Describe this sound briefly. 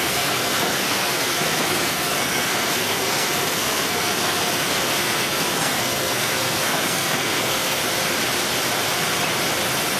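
Steady machinery noise from a robotic box-palletizing line, a loud even hiss-like din with faint motor whines.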